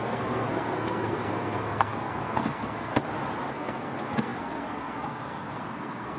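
A plastic engine cover being fitted onto a 2.4-litre MultiAir engine: a handful of light, sharp clicks and knocks, over steady background noise.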